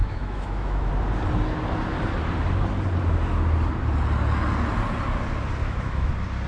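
Road traffic: a motor vehicle passing, its noise swelling to a peak about five seconds in, over a steady low rumble.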